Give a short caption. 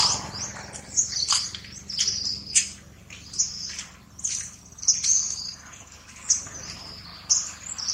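Small birds chirping.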